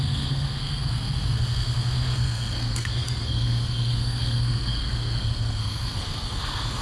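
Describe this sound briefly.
Crickets chirping in an even, steady rhythm.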